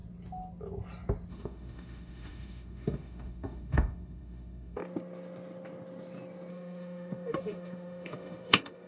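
A large kitchen knife cutting raw pork on a wooden cutting board, the blade knocking on the board now and then, with one sharp knock near the end. A steady low hum runs underneath.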